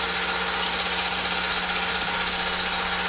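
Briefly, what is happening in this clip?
Film projector running steadily: a constant motor hum and whir from the mechanism, with no change in pitch or speed.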